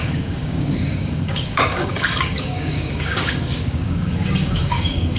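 Water splashing and dripping as a plastic mug scoops and pours from a bucket, with a sharp splash about one and a half seconds in and another near the end, over a steady low hum.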